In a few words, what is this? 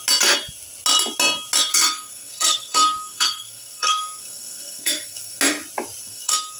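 stirring pan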